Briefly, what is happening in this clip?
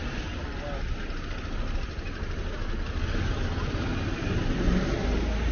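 Street traffic with a steady low rumble of passing cars.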